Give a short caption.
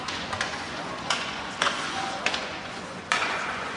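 Ice hockey play in a rink: about six sharp clacks of sticks and puck at irregular intervals, two of them louder, over the steady scrape of skates on the ice.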